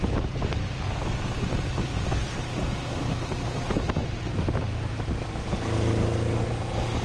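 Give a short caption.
Motorcycle engine running while the bike is ridden, its note shifting as the rider changes speed, under steady wind and road noise.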